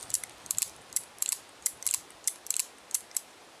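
Cimarron Lightning .38 Special revolver's action worked by hand: a quick series of sharp metallic clicks, about three or four a second, as the hammer is drawn back and the cylinder indexes and locks up chamber by chamber, here with fired cases in it. The clicks stop shortly before the end.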